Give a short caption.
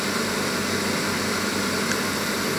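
Panasonic inverter microwave oven running: a steady hum and whir.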